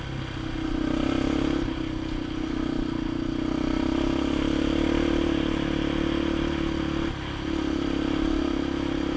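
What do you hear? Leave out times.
Dirt bike engine running steadily under way, with a steady pitched note and some rattle from the ride.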